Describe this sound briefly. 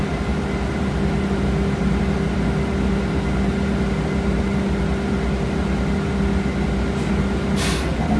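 Inside a 2019 Nova Bus LFS city bus.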